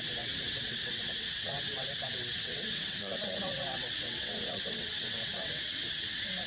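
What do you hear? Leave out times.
Steady chorus of forest insects droning without a break, with faint, irregular low voices or calls underneath.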